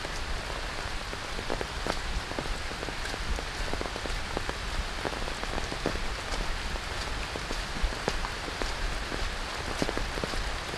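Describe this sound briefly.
Steady rain falling through a rainforest canopy onto leaves and a dirt path, with many sharp individual drop hits over a dense hiss.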